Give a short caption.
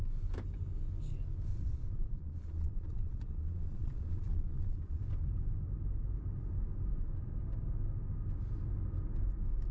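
Car driving along: a steady low rumble of road and engine noise, with a few faint clicks scattered through it.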